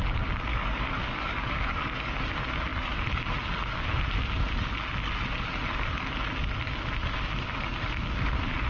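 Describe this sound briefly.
Steady rushing, crackling noise of wind buffeting the microphone while moving along, with a deep rumble underneath and no pauses.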